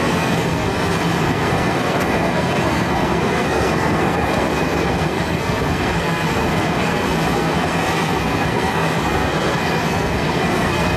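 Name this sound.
freight train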